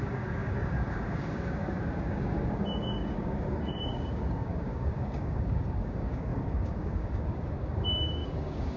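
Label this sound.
train door beeper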